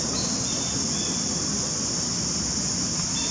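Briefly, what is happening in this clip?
Steady high-pitched insect chorus, with short trains of chirps now and then.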